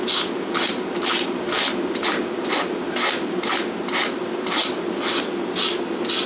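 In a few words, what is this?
hoof rasp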